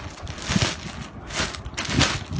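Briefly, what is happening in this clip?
Plastic mailer bag crinkling and rustling as it is handled and pulled open, with many irregular sharp crackles.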